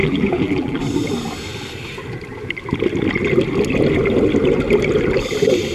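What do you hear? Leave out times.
Scuba diver breathing through a regulator, heard underwater.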